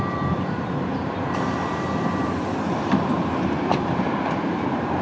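Berlin S-Bahn class 480 electric multiple unit starting off from the platform, its traction equipment running steadily. A hiss sets in about one and a half seconds in, and two short clicks follow.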